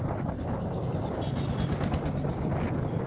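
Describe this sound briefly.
Motorcycle riding along at a steady pace, its engine running evenly under road and wind noise.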